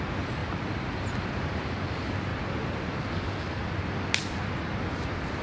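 Steady low outdoor background noise, with one sharp snap about four seconds in as dry fallen cedar needles and twigs are gathered by hand.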